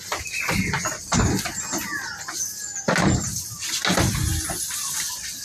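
A buck goat moving about its raised wooden pen: a few knocks on the wooden boards, the loudest about two and a half seconds in, with birds chirping in the background.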